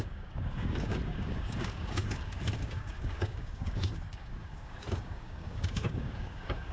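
Low steady rumble of a small boat at sea with its outboard motor running, broken by many irregular sharp clicks and knocks.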